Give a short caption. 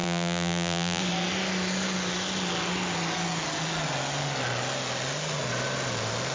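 Turbocharged diesel engine of an International Harvester hot farm pulling tractor, run at full power while it drags a weight-transfer sled. Its pitch wavers up and down repeatedly as the load builds.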